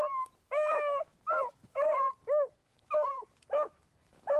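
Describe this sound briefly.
Beagles giving tongue while working a rabbit's scent trail: short, pitched barks in quick runs.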